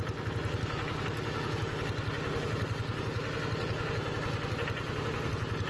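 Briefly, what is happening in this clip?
Kubota RD110 single-cylinder diesel on a Quick two-wheel hand tractor running steadily, with fast, even chugging, as it pulls a plough through wet paddy soil.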